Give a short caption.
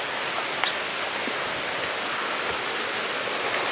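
Steady rain falling on leaves and foliage, an even hiss, with a few faint taps of footsteps on the steps.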